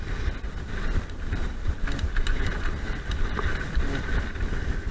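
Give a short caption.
Mountain bike ridden fast down dirt singletrack: wind buffets the action-camera microphone over the tyres' rumble and the bike's rattle.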